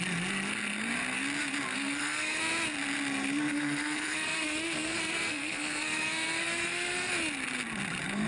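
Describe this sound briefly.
Formula Student race car's engine heard from on board, its revs climbing under throttle and falling off again, over and over, as the car is driven through the corners of a cone course.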